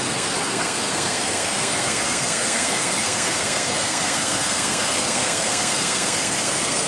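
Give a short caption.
Small waterfall: water rushing and splashing down over boulders in a loud, steady rush.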